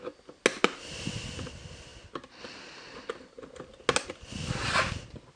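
Small side cutters snipping the ties that hold a plastic model horse in its box, a string of sharp clicks, with soft rustling of the cardboard and plastic packaging in between.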